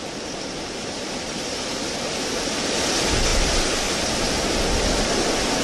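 Wind gusting: a steady rushing noise that builds up, with a deep rumble of stronger gusts about three and a half seconds in and again near five seconds.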